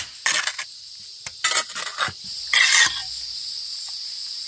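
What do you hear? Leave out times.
Steel bricklaying trowel tapping and knocking hollow clay bricks to bed them into wet mortar, in quick runs of sharp clicks with pauses between. Crickets chirr steadily behind.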